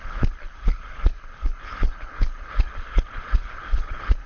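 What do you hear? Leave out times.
A trail runner's footfalls on a dirt path.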